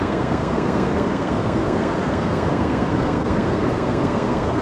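Steady rushing of a fast-flowing river running over shallow riffles.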